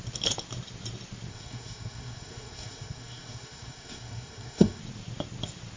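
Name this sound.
foil wrapper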